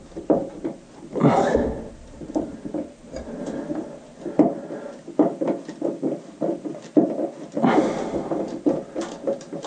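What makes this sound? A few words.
screwdriver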